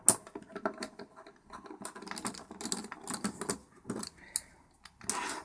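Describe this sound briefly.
Small Torx screwdriver working tiny screws out of a plastic battery-charger case: irregular clicks, ticks and short scrapes of the driver tip and fingers on the hard plastic housing.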